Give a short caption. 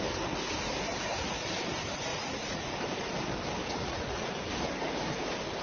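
Floodwater rushing along a street: a steady, unbroken rush of water noise.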